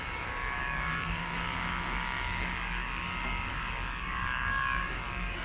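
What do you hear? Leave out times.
Electric hair clippers running with a steady buzz while shaving a head down to stubble.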